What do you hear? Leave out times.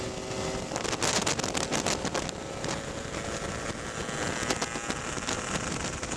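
Lambretta scooter's single-cylinder two-stroke engine running at cruising speed, its pitch creeping slowly up, under heavy wind noise on the microphone that gusts louder several times.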